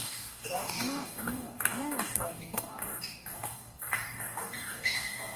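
Table tennis balls striking the table and paddles: a scattering of sharp, irregular pings, one with a short ring about four and a half seconds in. Voices are heard in the background.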